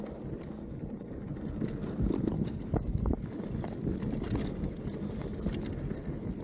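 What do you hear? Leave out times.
Mountain bike rolling fast down a dry dirt trail: tyres crunching over dirt and gravel, with frequent knocks and rattles from the bike over bumps.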